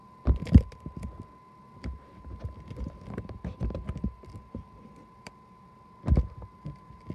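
Handling noise from a phone held while filming: irregular low bumps and rubbing right on the microphone, coming in clusters, over a faint steady high tone.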